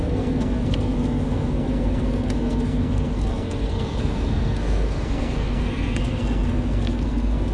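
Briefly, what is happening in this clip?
Steady road noise inside a moving car in heavy rain: tyres on wet pavement over a low, even rumble.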